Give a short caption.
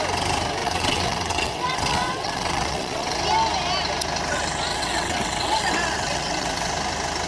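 Sonalika Tiger tractor's diesel engine running steadily, with a crowd of people talking over it.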